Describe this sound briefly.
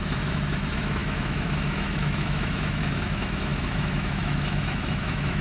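Steady low mechanical hum, like an idling engine, running unchanged throughout.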